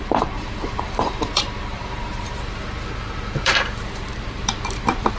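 Scattered light clicks and taps of a screwdriver and gloved hands working the screws out of the aluminium heat sink on a plastic thermoelectric mini fridge. There is a slightly longer, brighter scrape a little under four seconds in.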